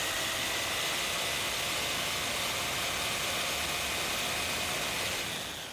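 Onboard sound of a 1/10-scale RC buggy driving fast: a steady high motor and gear whine over rushing wind and tyre noise on the camera's microphone. It fades out near the end.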